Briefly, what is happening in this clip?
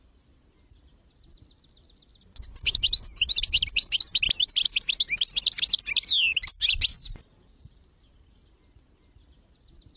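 European goldfinch singing.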